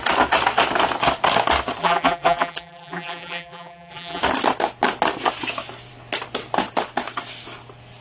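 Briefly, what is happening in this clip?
Clear plastic blister packaging on a toy hair-styling set crinkling and crackling as hands handle it, in several spells of dense crackle with quieter moments between.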